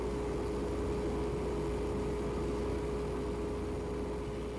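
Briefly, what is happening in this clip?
Wood lathe running steadily with a constant motor whine and low hum, spinning a pen blank while it is sanded with 1000-grit abrasive.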